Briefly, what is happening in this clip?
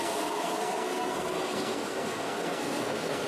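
Keihan 10000 series electric commuter train running past a platform, with a steady rumble and clatter of wheels on rail and a faint whine under it as its cars go by.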